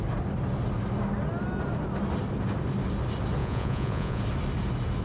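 1896 Market Street Railway streetcar No. 578 running, with a steady low rumble and hum from its two GE 1000 traction motors and running gear.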